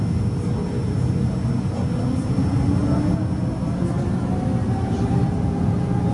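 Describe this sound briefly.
Boeing 787-9's Rolls-Royce Trent 1000 turbofans heard from inside the cabin during taxi.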